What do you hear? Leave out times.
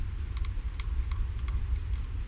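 Hedgehog crunching dry food from a metal dish.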